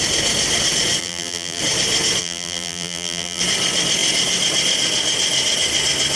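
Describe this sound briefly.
Metal lathe running with a motorcycle wheel hub spinning in it, the cutting tool turning the hub's metal.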